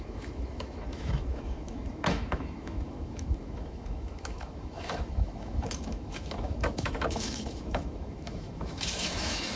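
Gear being handled on a folding camp table: a portable power station lifted off, then a charger brick and cables moved. Scattered clicks and knocks, with one loud knock a little over two seconds in and a short rustle near the end.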